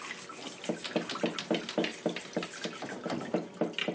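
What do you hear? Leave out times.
Small lawn mower engine parts being scrubbed with a brush in a parts washer's cleaning fluid: liquid splashing and dripping.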